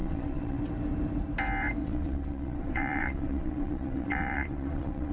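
Three short, identical warbling data bursts from the car radio, about 1.3 seconds apart: the Emergency Alert System end-of-message code closing a broadcast severe-weather warning. Under them runs the steady rumble and hum of the moving car.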